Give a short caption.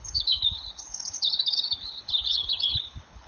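Blackbird calling at dusk.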